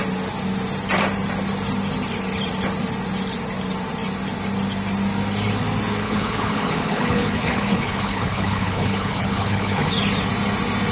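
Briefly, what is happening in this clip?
Hitachi hydraulic excavator's diesel engine running steadily while it digs soil and loads a dump truck, with a few short sharp knocks scattered through.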